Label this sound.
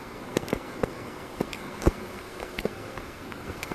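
footsteps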